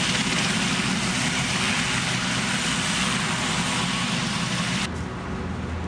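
Westland Sea King search-and-rescue helicopter running on the ground, its turboshaft engines and main rotor making a loud, steady noise. It cuts off abruptly about four and a half seconds in, giving way to a quieter low, steady hum.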